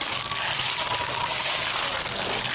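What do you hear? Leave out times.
A plastic-gloved hand mixing water into flour in a stainless steel bowl, a steady crackly rustling of glove and wet flour.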